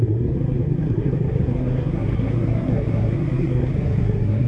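Yamaha Grizzly ATV engine idling steadily, picking up in revs near the end.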